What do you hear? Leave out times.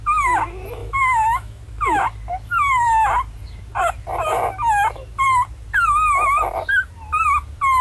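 Newborn puppies squeaking and whimpering while they nurse: many short, high cries that bend up and down in pitch, one quickly after another.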